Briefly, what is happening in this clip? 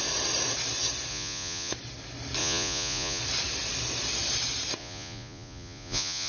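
Arccaptain Cut 50 plasma cutter cutting thin steel.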